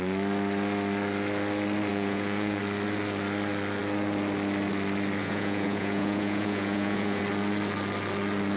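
Polaris RZR side-by-side's engine under way at high revs. The revs finish climbing right at the start, then hold steady and loud.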